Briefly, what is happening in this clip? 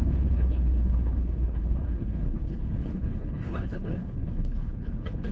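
Diesel engine of a Scania heavy truck, heard from inside the cab while driving, a steady loud drone.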